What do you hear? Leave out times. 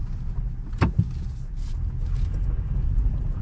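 Toyota Tundra pickup rolling slowly along a gravel forest road, heard from inside the cab: a steady low rumble of engine and tyres on gravel.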